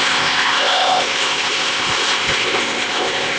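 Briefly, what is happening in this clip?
O-gauge toy electric train running around a tinplate track layout, a steady rattling hum of the motor and wheels on the rails.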